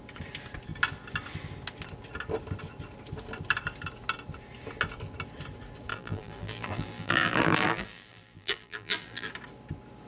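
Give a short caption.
Small clicks and knocks of a black plastic switch box and a screwdriver being handled while the box is screwed to the underside of a wooden cabinet.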